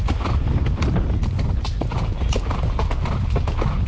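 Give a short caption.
A horse's hooves striking a leaf-covered dirt woodland track in a quick, continuous run of hoofbeats, picked up from the saddle over a steady low rumble.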